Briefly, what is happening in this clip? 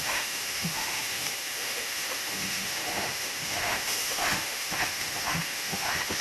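Chopped onions sizzling steadily in hot oil in a frying pan as sliced green chillies, ginger and curry leaves are tipped in, with a few faint clicks from a steel spatula.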